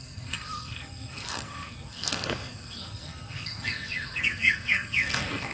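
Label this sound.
bird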